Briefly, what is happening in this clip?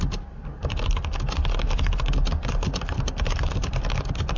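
Continuous typing on a white low-profile computer keyboard.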